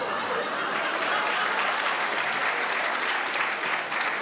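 Audience applauding and laughing: many people clapping steadily.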